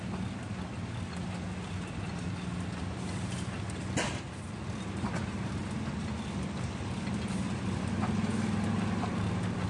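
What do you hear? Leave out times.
Antique flywheel stationary engines, among them an International Harvester, running: a steady low engine drone with a few sharp pops.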